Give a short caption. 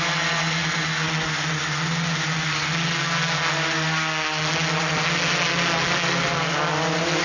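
Camera drone in flight, heard from on board: its propellers and motors hum loudly and evenly, with a hiss of rushing air.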